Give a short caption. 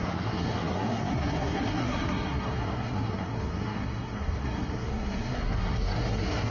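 Road traffic on a roundabout.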